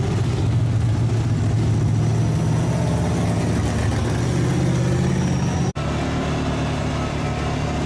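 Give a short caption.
Truck engines running and driving slowly on a dirt track: a steady low engine drone whose pitch drifts up and down.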